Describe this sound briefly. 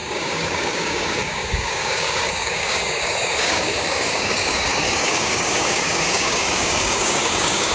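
Stream water rushing and splashing over rocks in a small cascade.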